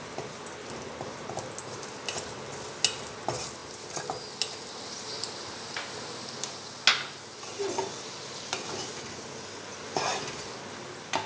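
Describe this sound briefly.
Raisins and cashews frying in ghee in a kadai, with a faint steady sizzle. A wooden spatula scrapes and knocks against the pan as the nuts are stirred, in irregular clicks.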